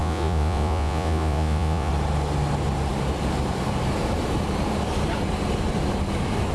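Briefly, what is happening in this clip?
Cessna 172's piston engine and propeller droning steadily in the cockpit on final approach to landing.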